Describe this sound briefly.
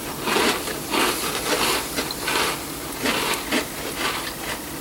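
People biting into and chewing hard, flat round butter cookies.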